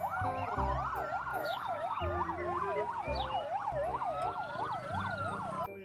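Fire engine sirens: a fast yelp rising and falling about two to three times a second, overlapping a slower wail, cutting off about five and a half seconds in.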